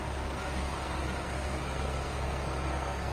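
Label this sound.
fire truck engine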